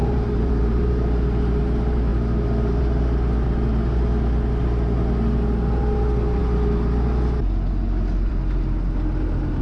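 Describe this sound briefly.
Belarus MTZ tractor's diesel engine running steadily under load as it pulls a field cultivator, heard from inside the cab. The engine has had its fuel delivery turned up to about 78 hp and runs smoothly.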